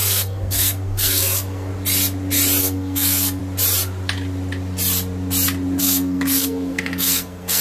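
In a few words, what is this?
spray can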